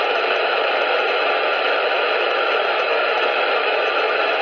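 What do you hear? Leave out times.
CB radio receiver hissing with loud, steady static on an open channel, with no transmission coming through.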